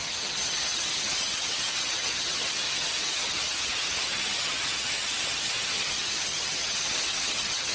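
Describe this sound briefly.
A few sharp knocks.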